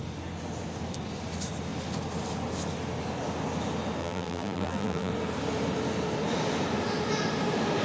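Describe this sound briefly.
Metro train approaching and pulling into the station.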